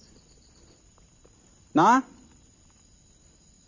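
A steady, high-pitched chorus of crickets. About two seconds in, a man's voice breaks in with one short rising call.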